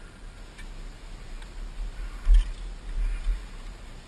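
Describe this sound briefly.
Small clicks and scuffs of hands working at a fallen dirt bike tangled in barbed wire.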